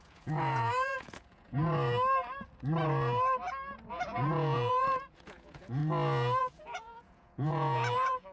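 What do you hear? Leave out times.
Canada goose call blown close by.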